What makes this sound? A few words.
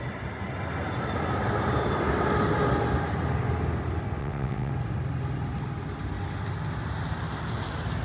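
train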